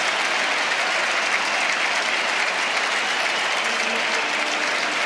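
Football stadium crowd cheering and applauding a goal, a steady wall of noise from the supporters.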